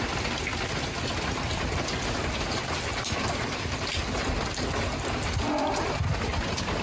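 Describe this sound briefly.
Steady rain falling on a flooded paved terrace and tile roof, with drops ticking and a few soft low thumps.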